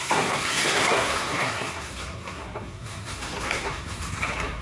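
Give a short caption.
Ice cubes poured from a bag into an ice chest, clattering and clinking over glass bottles and cans.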